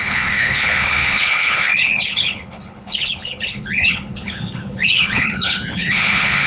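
Cockatiel chicks food-begging in the nest: long hoarse, hissing calls broken by short rising chirps.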